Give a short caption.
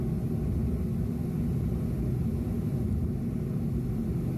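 Cabin noise of a Boeing 737-500 taxiing, heard from a window seat over the wing: the steady low rumble of its CFM56 engines at taxi power.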